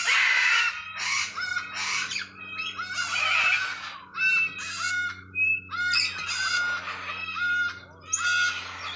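Macaws squawking: harsh, loud calls, one after another, a dozen or so in quick succession.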